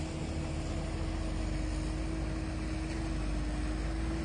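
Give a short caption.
Heavy diesel engine of construction machinery running, with a thin steady tone above the rumble.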